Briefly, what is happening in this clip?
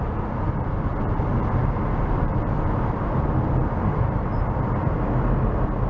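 Steady low rumble of a car driving, road and engine noise heard from inside the vehicle.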